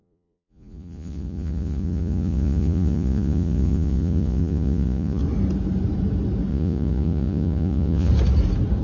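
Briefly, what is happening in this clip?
Boeing 737-700 landing roll heard from inside the cabin: a loud, steady rumble of engines and wheels on the runway.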